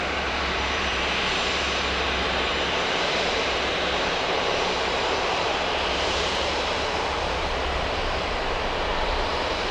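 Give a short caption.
Boeing 737-500's CFM56-3 turbofan engines running at low taxi power as the airliner rolls onto the runway: a steady jet whine and rush.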